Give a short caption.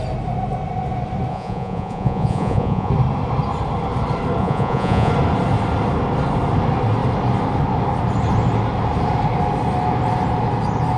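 Inside a Kawasaki Nippon Sharyo C751B metro train pulling away from a station: the traction motors' whine rises in pitch as the train gathers speed, and a higher whine climbs slowly later on. Steady wheel-and-rail rumble runs underneath, with scattered clicks and a couple of knocks from the track.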